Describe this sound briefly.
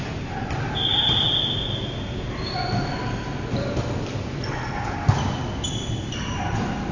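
Indoor volleyball play in a reverberant gym.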